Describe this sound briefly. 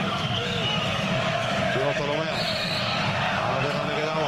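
Basketball being dribbled on a hardwood court with sneakers squeaking, over the steady din of a packed arena crowd.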